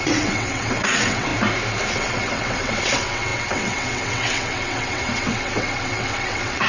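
Rondo automatic dough divider-rounder running its rounding motion at the minimal rotation setting: a steady low motor hum, with a few sharp clicks or knocks about half a second in and twice near the end.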